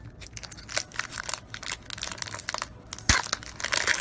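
A Pokémon TCG booster pack's foil wrapper being crinkled and torn open, a run of sharp crackles that is loudest about a second in and again over the last second or so.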